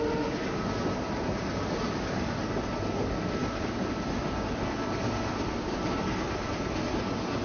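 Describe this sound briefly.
A passenger train running at speed, heard from an open coach window, its wheels clattering over the rails.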